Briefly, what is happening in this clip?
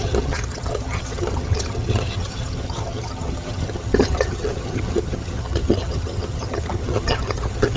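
Close-miked chewing of rendang beef with the mouth closed: wet mouth clicks and smacks throughout, with a few sharper clicks.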